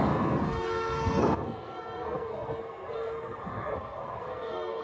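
Emergency vehicle siren sounding, coming through as short steady tones that stop and start, with some wavering pitch; a loud rush of noise covers the first second and a half.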